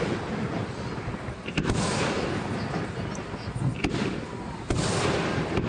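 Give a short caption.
Fireworks display.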